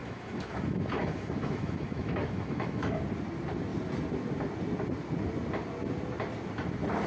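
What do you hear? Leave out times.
Running noise inside a motor car of a JR 205 series electric commuter train under way: a steady rumble of wheels on rail, with sharp clacks as the wheels cross rail joints.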